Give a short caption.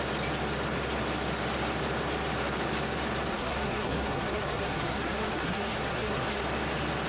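Tractor engine running steadily under load, driving a round baler-wrapper combination that is baling.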